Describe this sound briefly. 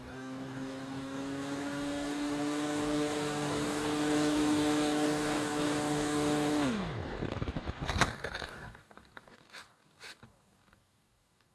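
RC plane's motor and propeller heard through its onboard camera: a steady tone over rushing wind that swells as it flies.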